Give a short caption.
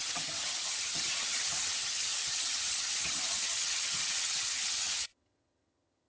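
Diced onion and green pepper frying in hot oil in a nonstick skillet, a steady sizzle with many small crackles, stirred with a wooden spoon.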